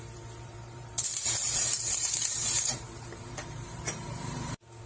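Stick arc welding on a steel shaft joint: the electrode's arc crackles and hisses for about two seconds, then stops, and strikes again briefly near the end, over a steady low hum. This is a weld bead being laid to fill the joint between two shaft pieces.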